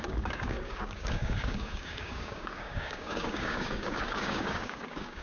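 Mountain bike riding fast down a dirt singletrack: tyres rolling and crunching over the dirt, with irregular sharp knocks and rattles from the bike over a low rumble, and a louder hiss a little past the middle.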